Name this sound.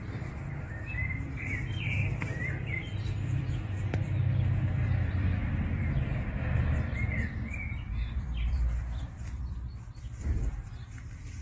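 bird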